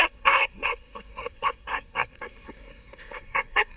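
Merle French bulldog puppy yapping in high-pitched barks: two loud ones right at the start, then a quick run of shorter, fainter yips at about four a second.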